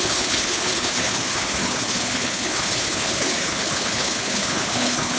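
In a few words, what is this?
rushing noise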